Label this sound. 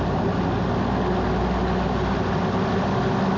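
aircraft engine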